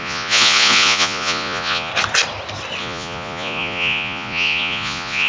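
Paper sweetener packets crinkled and torn open: a quick run of sharp crackles about half a second in, then a single sharp snap. Faint, short, high sounds follow later.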